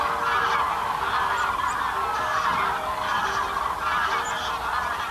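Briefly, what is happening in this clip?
A flock of common cranes calling, a dense continuous chorus of many overlapping calls.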